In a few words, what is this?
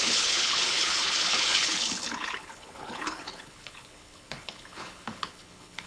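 water tap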